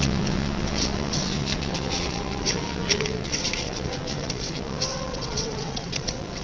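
Sheet of paper being folded and pressed into shape by hand: irregular soft crinkles and crackles of the paper.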